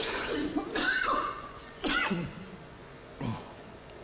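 A person's voice making a few short sounds that are not words, in three or four brief bursts about a second apart, like coughs or throat-clearing.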